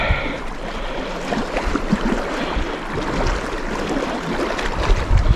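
Steady rush of flowing water, with faint scattered ticks over it.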